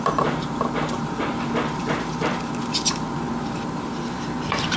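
A few light clicks and taps from a glass salt jar and a metal measuring spoon being handled and set down, over a faint steady hum.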